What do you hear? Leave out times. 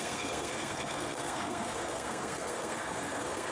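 O gauge model train (a Gresley A3 locomotive hauling a rake of coaches) rolling past close by, its wheels making a steady rattling run on the track.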